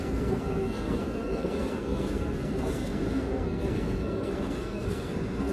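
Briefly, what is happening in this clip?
SBB double-deck electric train running through a covered station.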